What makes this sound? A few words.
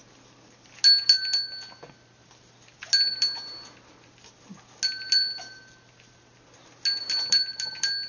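bell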